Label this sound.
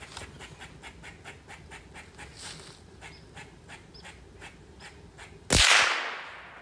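gunshot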